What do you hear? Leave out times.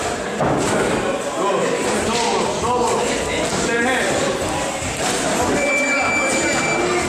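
Boxing gloves landing punches on body and headgear during heavyweight sparring: a scatter of sharp thuds and slaps, heard over continuous background voices.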